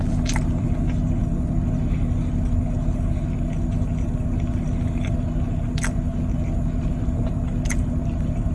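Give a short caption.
A person chewing a soft fish sandwich with the mouth closed, with a handful of short mouth clicks, over the steady low hum of a car interior.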